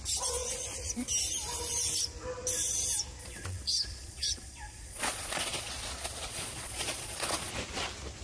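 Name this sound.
rustling leaves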